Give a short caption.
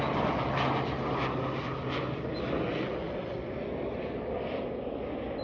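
Single-engine turboprop airplane flying low overhead on approach.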